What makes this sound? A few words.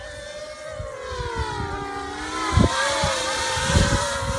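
quadcopter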